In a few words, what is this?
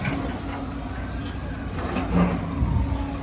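engine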